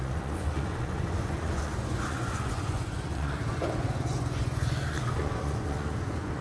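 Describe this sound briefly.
Outdoor street noise: a steady low rumble of passing traffic.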